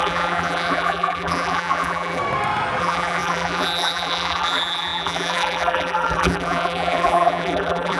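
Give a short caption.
A basketball bouncing on a hardwood gym floor as players dribble and run. Sneakers squeak in short high chirps at several moments, in a large, echoing gym.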